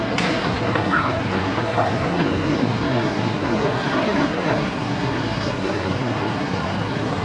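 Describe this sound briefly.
Komatsu PC490 long-front demolition excavator running its diesel engine under load as its demolition tool breaks into the building's roof and upper wall.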